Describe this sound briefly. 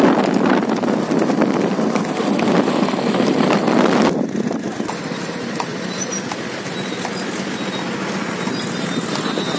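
Motor vehicle running, with wind on the microphone.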